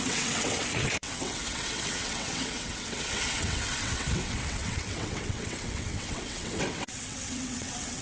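Hamburger patties, then sausages, sizzling over a charcoal grill, a steady hiss. A brief loud noise comes about half a second in, and the sound breaks off abruptly twice.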